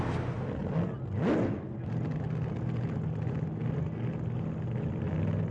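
Vehicle engine idling steadily, with one brief, loud rising sweep about one and a half seconds in.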